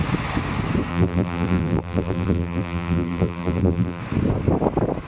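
Idling engine of a HIAB crane lorry, a steady low rumble, with wind gusting on the microphone.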